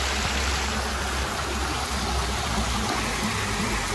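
Steady rushing road and wind noise inside a moving car, over a low, even rumble.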